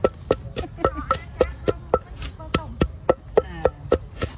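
Knife chopping on a wooden cutting board in quick, steady strokes, about three or four a second, each with a short ring.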